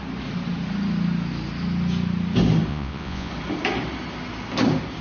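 Workshop handling sounds at a tractor engine: two sharp knocks, about two and a half and four and a half seconds in, over a low steady hum.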